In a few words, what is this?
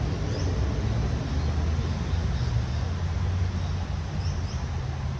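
rumble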